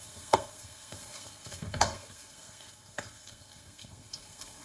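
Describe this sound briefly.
Slotted wooden spatula stirring and scraping minced beef around a non-stick frying pan, with irregular knocks against the pan, over a soft sizzle of the mince cooking in the water it has released.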